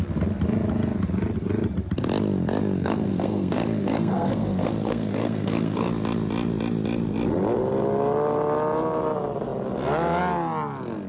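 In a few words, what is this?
motorcycle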